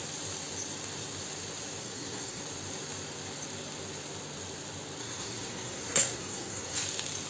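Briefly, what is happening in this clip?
Grated raw mango sizzling gently in ghee in a steel kadhai.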